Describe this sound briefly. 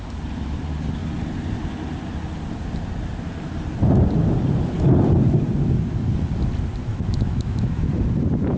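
Strong thunderstorm wind gusting across the microphone.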